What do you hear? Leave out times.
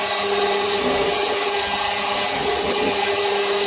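Homemade milling machine running a 6 mm end mill through aluminium: a steady whine of the spindle with cutting noise over it.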